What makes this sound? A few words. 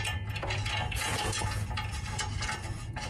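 nut and bolt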